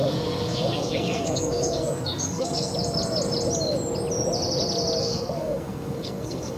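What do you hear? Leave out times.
Looped recording of birdsong.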